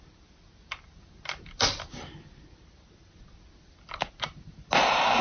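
A few small clicks, then about five seconds in a sharp click as the Sony ICF-SW7600 receiver switches on and its speaker gives out steady FM static hiss with no station in it.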